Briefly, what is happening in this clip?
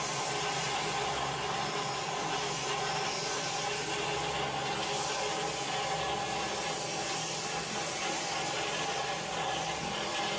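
Electric sheep-shearing clippers running steadily as they cut through a sheep's fleece.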